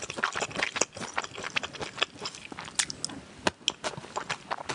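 Close-miked chewing of spicy fire noodles, a fast run of wet mouth clicks, with a spoon scraping and clinking in a glass bowl.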